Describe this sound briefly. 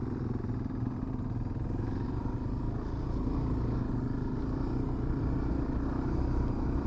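Dual-sport motorcycle engine running under load as the bike climbs a rocky dirt trail, its note rising and falling with the throttle, heard close up from the handlebars.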